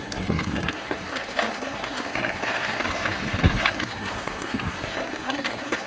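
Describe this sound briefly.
Mountain bike rolling over a gravel and sand track: a steady crunching hiss from the tyres, with low rumbles and thuds now and then as the bike and microphone are jolted or buffeted.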